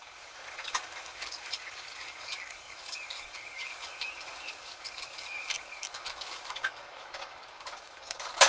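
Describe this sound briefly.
TIG welding arc hissing and crackling steadily as filler rod is fed into the worn kingpin bearing bore of a forklift axle, building the bore up with weld. A few sharp cracks stand out.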